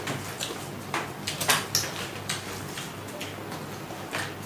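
Eating sounds: irregular wet clicks and smacks of chewing and of bare hands mixing rice on plates.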